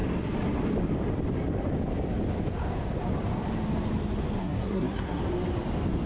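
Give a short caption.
Electric commuter train running along the track, a steady rumble of wheels and running gear on the rails heard from the train itself.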